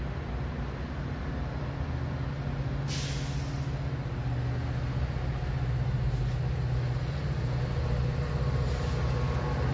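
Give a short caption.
EMD F40PH-3 diesel locomotive pushing a bilevel commuter train away from the platform.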